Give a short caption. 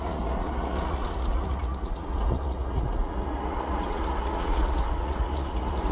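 HeyBike Mars e-bike being ridden over a rough dirt trail: tyre rumble and wind buffeting the microphone.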